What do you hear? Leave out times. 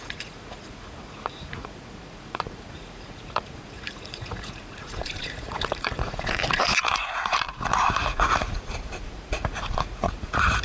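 Boxer puppy wading in a shallow plastic kiddie pool, its legs splashing and sloshing the water.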